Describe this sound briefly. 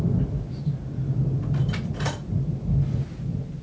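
Thunder.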